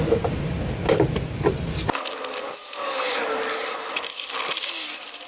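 A few light clicks and knocks of a hand tool working the bolts of a scooter's variator cover. About two seconds in the low background drops away, leaving a faint wavering tone.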